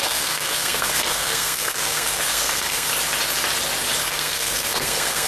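Sea bass frying in a foil-covered pan, heard as a faint, steady sizzle with scattered small crackles.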